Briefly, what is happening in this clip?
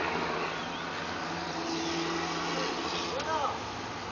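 Steady street-traffic and vehicle engine noise.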